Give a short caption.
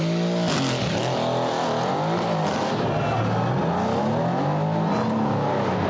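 Car engines revved hard for burnouts, the pitch rising and falling in repeated surges, with spinning tyres squealing.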